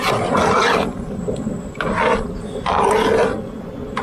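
Metal spoon scraping the inside of a cast-iron camp oven while stirring thick beef stew, in three separate scraping strokes.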